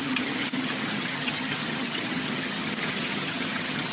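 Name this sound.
chirping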